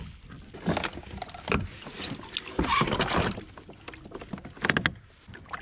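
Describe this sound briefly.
Old Town Sportsman PDL 120 plastic pedal kayak being launched and pedalled: irregular knocks and bumps against the hull, with water sloshing.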